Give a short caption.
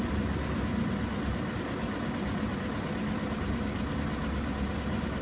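Diamond DA40 light aircraft's engine and propeller running steadily at low power, heard inside the cockpit as the plane rolls along the runway after touchdown.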